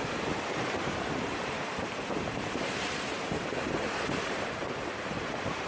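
Wind rumbling and buffeting the microphone over open sea, with waves washing in a steady noise.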